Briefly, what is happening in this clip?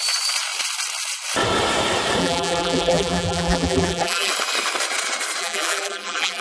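Rattling clatter of a ride-on 7.5-inch gauge miniature train running over its track.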